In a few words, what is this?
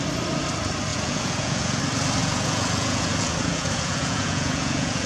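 ambient noise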